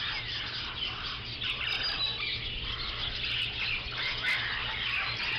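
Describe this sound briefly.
Many caged parrots and smaller birds squawking, screeching and chirping at once, a dense continuous din of overlapping calls.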